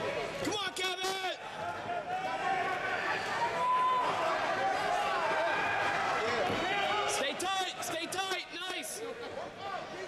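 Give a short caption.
Cageside crowd at an MMA fight, many voices shouting and cheering over one another at once.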